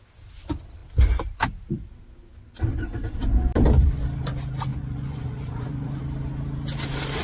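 A few knocks and clicks, then a car engine starting about two and a half to three and a half seconds in with a brief loud surge, and settling into a steady idle.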